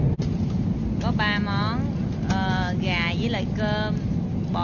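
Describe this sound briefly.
Steady low rumble of a jet airliner's cabin in flight, with people's voices talking over it.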